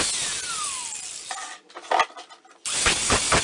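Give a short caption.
Angle grinder with an abrasive disc grinding down the rough casting of a cast steel anvil's horn and edges: a steady, hissing grind with fast pulsing as the disc bites the metal.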